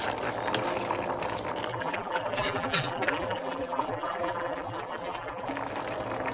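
Sinigang broth simmering in a stainless steel pot under a layer of napa cabbage leaves, a steady bubbling with scattered light clicks.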